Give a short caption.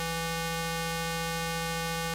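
Steady electrical hum and buzz, a fixed set of tones that never changes.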